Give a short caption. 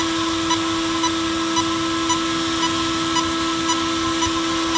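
Small high-speed RC cooling fans (Yeah Racing 'tornado' fans) running at full speed with a steady whine.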